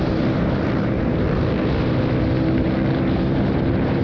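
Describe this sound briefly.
Dirt bike engines running and revving, their pitch rising and falling several times as the riders work the throttle and gears, over a steady rush of wind.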